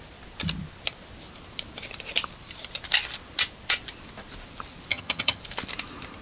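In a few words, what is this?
craft knife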